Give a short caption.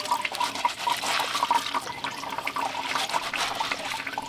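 Rice being washed by hand in a metal basin of water: grains swishing and rubbing together, with water sloshing and splashing.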